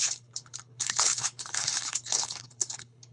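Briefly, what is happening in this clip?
A foil hockey card pack being torn open and crinkled by hand.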